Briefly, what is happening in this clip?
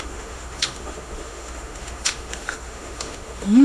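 Chewing and biting sounds of someone eating boiled banana heart and rice by hand: irregular wet mouth clicks and smacks.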